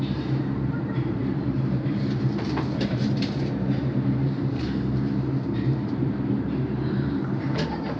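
Cable car ropeway machinery running with a steady low mechanical hum, with scattered clicks and rattles.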